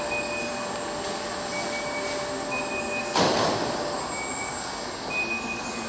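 Automated greenhouse bench transport system running: benches rolling on their wheels with a steady mechanical hum that stops a little past the middle, short repeated squeaks, and one loud clank about three and a half seconds in.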